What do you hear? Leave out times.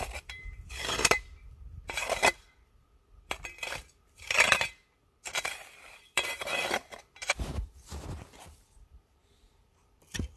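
Small metal camp shovel chopping and scooping packed snow in repeated irregular strokes, each a scraping crunch with a light metallic clink of the blade, with short pauses between bursts of digging.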